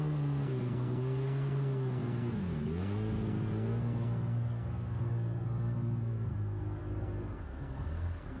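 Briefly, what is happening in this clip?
Jet ski engine running at speed across the water over a steady rush of wind and water.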